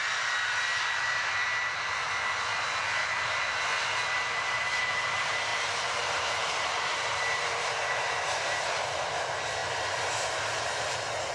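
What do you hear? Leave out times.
Twin-engine wide-body jet freighter running its engines at high power on the runway.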